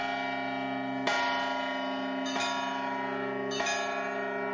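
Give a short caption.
Russian Orthodox church bells rung by hand, with the clappers pulled on ropes.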